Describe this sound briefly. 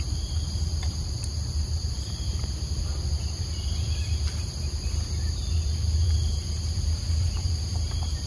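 Steady, high-pitched chorus of insects buzzing without a break.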